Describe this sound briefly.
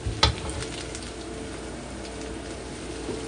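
Sliced shallots and garlic sizzling as they are sautéed in a wok, with a spatula scraping and clacking against the wok as they are stirred.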